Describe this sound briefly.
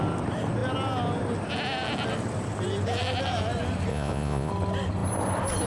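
Sheep bleating again and again, short wavering calls, over a steady low engine hum.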